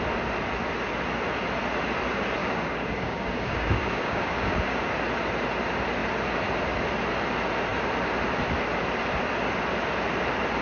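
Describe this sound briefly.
Electric motor spinning a lightweight straight radial-blade centrifugal cooling fan for a VW Type 1 engine, running in free air without its shroud.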